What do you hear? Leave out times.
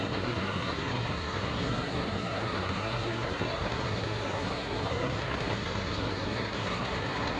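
Steady traffic noise from engines running close by: truck engines and a motorcycle creeping between them in stop-and-go traffic, with faint engine tones wavering up and down.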